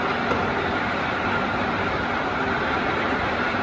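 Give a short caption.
Metal-working engine lathe running: a steady mechanical hum and whir of the motor and gearing.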